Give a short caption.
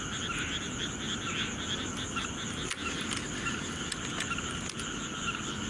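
Frogs calling.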